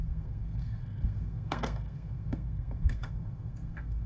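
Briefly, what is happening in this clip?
Irregular light clicks and taps of makeup products and tools being handled, over a steady low hum.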